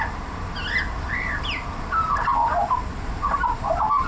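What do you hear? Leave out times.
Australian magpie singing: about five bursts of quick, varied warbling notes with short pauses between them.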